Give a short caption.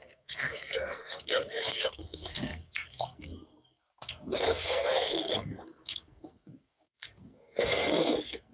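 Close-miked eating: a person chewing mouthfuls of rice and buffalo meat curry eaten by hand.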